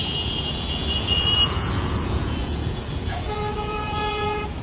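Heavy truck and road traffic rumbling as a flatbed trailer hauls an aircraft fuselage. A high-pitched horn sounds for the first second and a half. A deeper vehicle horn honks in long blasts from about three and a half seconds in.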